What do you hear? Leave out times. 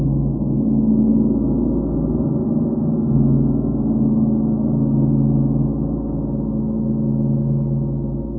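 Large hanging gong played continuously with soft mallets: a sustained low, humming wash of tones that swells and eases in slow waves.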